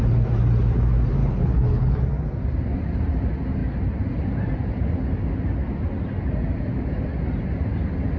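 Outdoor ambience: a low, steady engine drone that fades out about two seconds in, followed by a steady low rumble.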